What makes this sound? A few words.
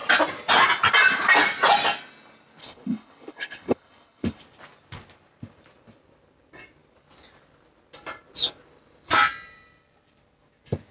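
pot lid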